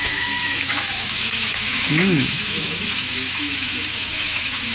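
Cat eating fish and broth from a plastic dish: wet chewing and slurping, with a few sharp clicks between a half and one and a half seconds in, over a steady hiss.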